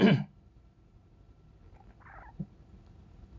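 A man's single short laugh right at the start, then room tone with a faint soft sound and a small click about two and a half seconds in.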